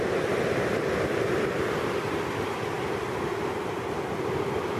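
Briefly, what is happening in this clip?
Surf washing in over flat sand at the water's edge: a steady, unbroken rush of shallow waves.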